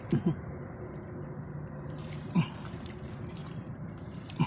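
Wet mud and water squelching and sloshing as a bare arm works inside a flooded mud crab burrow, with a few short squelches that drop in pitch, over a steady low background noise.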